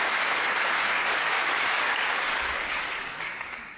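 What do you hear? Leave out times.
Audience applauding in a large concert hall.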